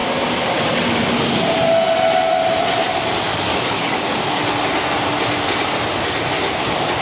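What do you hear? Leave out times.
Indian Railways express train running through a station platform at speed: a loud, steady rush of passing coaches and wheels.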